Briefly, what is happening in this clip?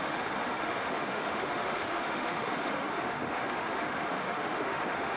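Helicopter engine and rotor noise heard from on board: a steady rushing drone with a few fixed whining tones.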